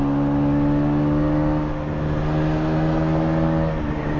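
Aprilia RS 125's two-stroke single-cylinder engine running under way at steady revs, its pitch creeping up slightly, then dropping a step about three and a half seconds in as the revs come down.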